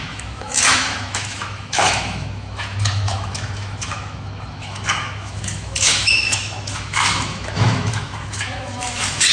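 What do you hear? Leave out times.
Giant panda biting and chewing a bamboo shoot.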